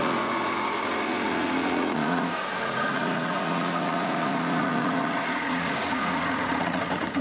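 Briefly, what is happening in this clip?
Corded electric jigsaw cutting plywood: a steady motor whine with the buzz of the blade, in three long runs. Each run starts with a rising whine, and the first winds down with a falling whine before the saw starts again.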